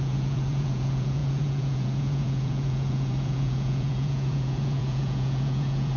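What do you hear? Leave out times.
Helicopter in cruising flight heard from inside the passenger cabin: a loud, steady drone of rotor and engine noise with a strong unbroken low hum.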